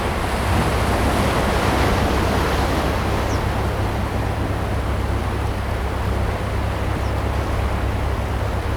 新湖漁港, Jinhu Township - On the bank
On the bank, Waves and tides
Zoom H2n MS+XY
福建省, Mainland - Taiwan Border, 3 November 2014, 16:16